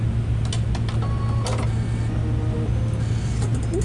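A few scattered, irregular light clicks and taps over a steady low hum.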